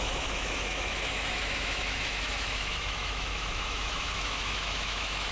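Steady idle of the truck's 6.6-litre Duramax LMM V8 turbodiesel, a low, even rumble.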